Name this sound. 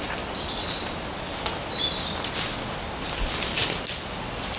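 footsteps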